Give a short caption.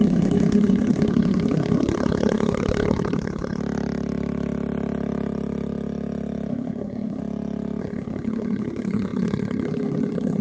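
A Honda Metro scooter's small single-cylinder four-stroke engine starting and idling.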